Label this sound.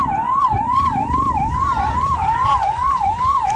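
siren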